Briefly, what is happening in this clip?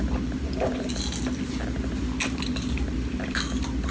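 Two people biting into raw red hot peppers and chewing them.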